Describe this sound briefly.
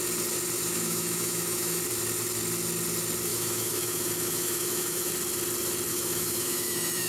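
Small electric motor of a Lego Technic 8258 Crane Truck whining through its plastic gears.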